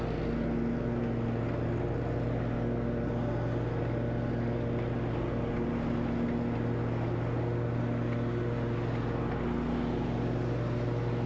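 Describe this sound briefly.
Snapper Pro walk-behind lawn mower running steadily at full speed while cutting grass, a constant engine hum that wavers slightly.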